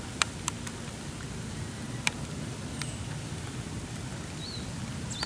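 Light rain falling outdoors: a steady low hiss with a few sharp isolated drop ticks.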